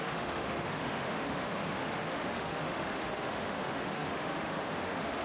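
Steady rushing of distant ocean surf, an even wash with no distinct breaking waves.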